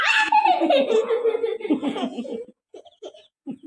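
A person laughing: one long giggle that trails down in pitch and fades out over about two and a half seconds, then a few faint short sounds.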